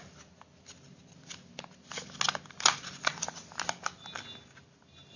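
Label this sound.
plastic packaging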